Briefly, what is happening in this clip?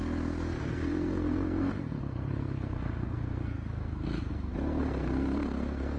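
Motocross bike engine heard from on the bike as it rides a dirt track, its pitch rising and falling over and over as the throttle opens and closes, with clatter from the bike over the rough ground.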